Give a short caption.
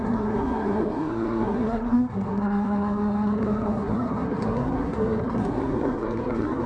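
Ford Fiesta ST race car's engine heard from inside the cabin, pulling hard up through the gears: the pitch climbs steadily and drops sharply at each upshift.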